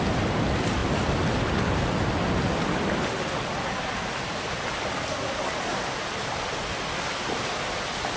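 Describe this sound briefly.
Rushing water of waterfalls and cascades, a steady, even rush of noise.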